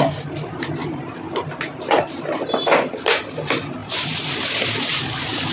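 Clear plastic storage box lid being set on and pressed shut: a series of hollow plastic clicks and knocks, the sharpest right at the start. About four seconds in, a steady hiss starts and holds.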